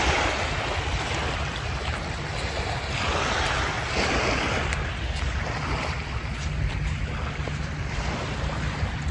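Small waves washing on a sandy lake shore, swelling louder twice, with wind rumbling on the microphone underneath.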